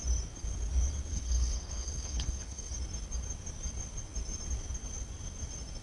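Night insects trilling in a steady, high-pitched, pulsing chorus, with a low rumble underneath and a single sharp click about two and a half seconds in.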